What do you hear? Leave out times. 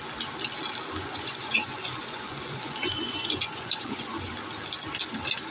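Potato patties shallow-frying in hot oil in a non-stick kadhai: a steady sizzle with many small pops and crackles spread through it.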